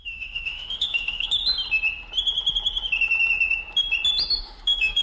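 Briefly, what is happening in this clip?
Songbird singing: a quick, unbroken run of high chirps and short whistled notes that hop between pitches, some sliding downward.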